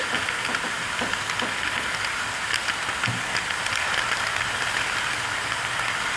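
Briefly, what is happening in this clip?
OO gauge model train running on track: a steady whirring rumble with irregular clicks as the wheels cross rail joints.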